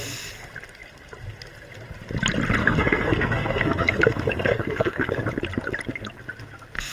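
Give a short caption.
Scuba diver breathing through a regulator: a short hissing inhale.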